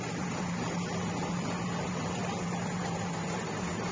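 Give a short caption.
A vehicle engine running steadily, with a constant low hum.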